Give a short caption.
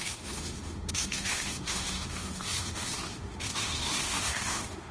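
Jetson Rave Extreme Terrain hoverboard's fat tires rolling over asphalt and dry fallen leaves, the leaves crunching and crackling irregularly under the wheels, with the board's motors humming low underneath for most of the ride.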